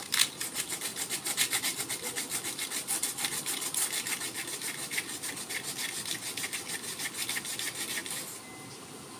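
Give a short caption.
Sandpaper rubbed by hand along a forest red gum didgeridoo: quick back-and-forth rasping strokes in two long runs, with a pause and a few short touches between them.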